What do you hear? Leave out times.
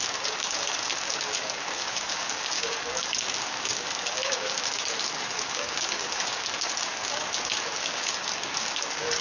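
Steady rain falling on leaves: a dense patter of individual drops over a constant hiss.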